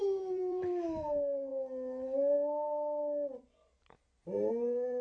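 Gray wolf howling. One long howl slides down in pitch, levels off and breaks about three and a half seconds in. After a brief pause for breath, a second howl starts near the end.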